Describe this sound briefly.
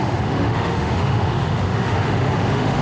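Dirt-track race car engine running hard under way, a steady, loud mix of engine and rushing noise with no letup.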